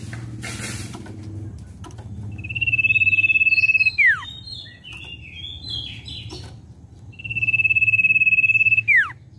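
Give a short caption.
Common iora singing: long, steady, high whistles, each ending in a sharp downward slur, alternating with quick jumbled chirps, about six phrases with short pauses between them.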